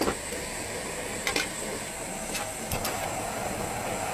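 Portable gas camping stove being set up and lit: a few sharp clicks and clacks, then the burner catching about three seconds in and its flame hissing steadily.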